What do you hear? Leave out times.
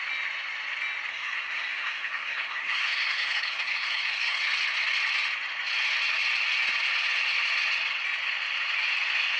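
HO scale Atlas Alco RS-11 model diesel locomotive with a TCS WOW sound decoder running with a boxcar in tow: a steady mechanical rattle and clatter from its drive and wheels on the track, mixed with the decoder's diesel engine sound from a small speaker.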